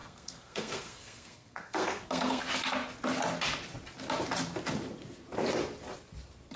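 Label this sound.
ice cubes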